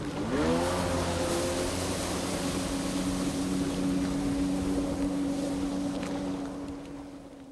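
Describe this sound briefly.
Jet ski's two-stroke engine revving up.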